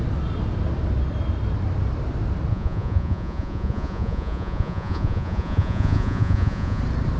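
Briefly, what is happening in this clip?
City street traffic noise, a steady rumble of passing vehicles.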